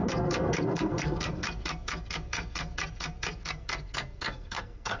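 Clock ticking fast and evenly, about five ticks a second, gradually fading out, over a faint steady backing tone.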